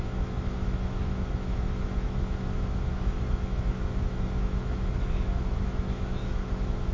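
Steady low droning hum with several constant tones in it, unchanging throughout; no separate knocks or clicks stand out.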